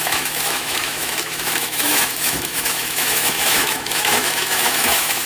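Thin plastic poly mailer bag being torn and pulled open by hand, crinkling and rustling with short sharp rips throughout, and a couple of low thumps near the end.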